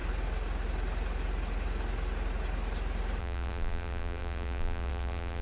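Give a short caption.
Mitsubishi Fuso truck's 4M50 four-cylinder common-rail turbodiesel idling steadily, a low, even rumble.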